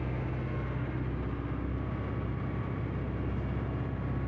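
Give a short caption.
Diesel engine of a Universal 651 tractor running steadily while driving, heard from inside the cab. The engine note changes a couple of times.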